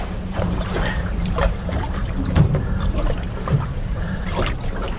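Water sloshing and lapping against a fishing boat's hull in short, irregular splashes, over a steady low rumble.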